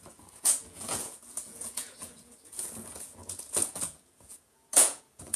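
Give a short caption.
Packing tape being peeled and torn off a cardboard box, with the cardboard flaps rustling and crackling as they are pulled open.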